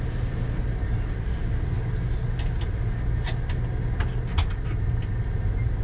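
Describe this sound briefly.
Motorhome engine and road noise heard inside the cab while driving: a steady low rumble with scattered light rattling clicks.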